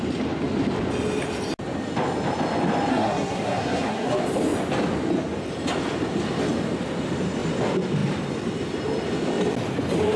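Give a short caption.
A long string of autorack freight cars rolling past at close range: continuous steel wheel-on-rail rumble with clicking over the rails.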